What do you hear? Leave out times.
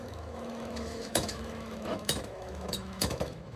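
Two Beyblade X spinning tops whirring against each other in a plastic Xtreme Stadium, with rapid clacks of plastic striking plastic as they collide. Under the clacks runs a steady whir whose pitch sinks slowly as the tops lose spin.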